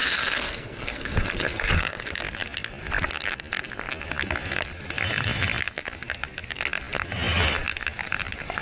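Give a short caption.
Ocean surf heard from a waterproof camera at water level.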